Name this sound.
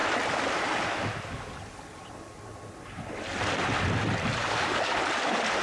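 ocean waves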